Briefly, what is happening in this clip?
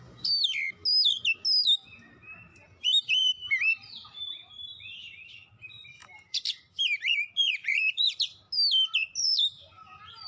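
Oriental magpie-robin singing: loud phrases of quick, sweeping whistles and chirps, broken by short pauses.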